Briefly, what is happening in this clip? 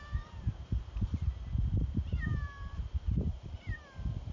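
Feral cat meowing from an open pet carrier: three short meows, each falling in pitch, the first the longest. Low irregular rumbling on the microphone runs under them.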